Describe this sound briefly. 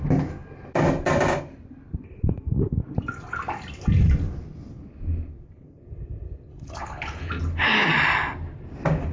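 Handling noise from a handheld phone being moved about: irregular rustling, bumps and knocks.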